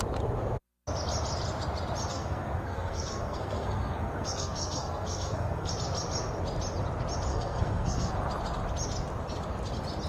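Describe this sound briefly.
Small birds chirping in quick, repeated short notes over a steady low background noise.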